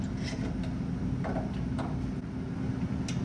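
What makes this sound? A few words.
metal parts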